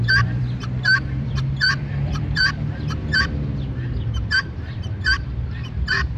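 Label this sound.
guineafowl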